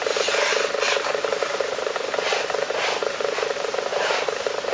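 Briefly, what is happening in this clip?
Felt-tip marker squeaking and scratching on paper as letters are written out. It is a faint, rasping buzz broken by short pauses between strokes.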